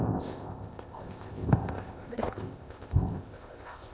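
Hurried footsteps through tall grass and brush with rustling vegetation and handling noise. There are a few heavier thumps, about one and a half seconds in, two and a half seconds in, and near three seconds.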